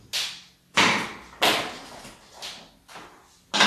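About five sharp knocks and clatters as a wooden-lidded glass jar of sugar cubes is handled with metal tongs, the loudest two about a second in.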